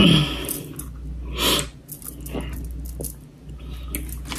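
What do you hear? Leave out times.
A person eating a salad: chewing, with a few sharp clicks of cutlery against the plate.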